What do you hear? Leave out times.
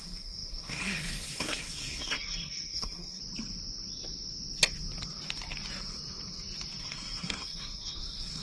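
Steady high-pitched insect chorus, one unbroken drone, with a few soft clicks and knocks scattered through it.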